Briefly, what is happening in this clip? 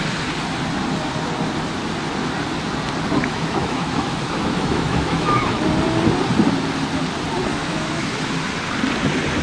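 Steady rush and splash of churning pool water, with faint voices of other swimmers now and then.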